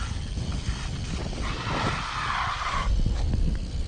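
Wind buffeting the microphone of a moving action camera, a steady low rumble, with a hissing rush lasting about a second and a half in the middle.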